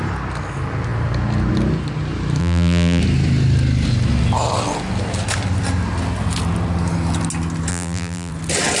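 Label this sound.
vehicle engine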